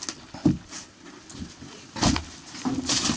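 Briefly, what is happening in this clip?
A few sharp knocks and bumps on wooden boards.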